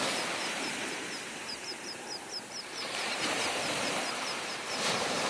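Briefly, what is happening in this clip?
Gentle surf washing over a beach, the noise swelling and easing.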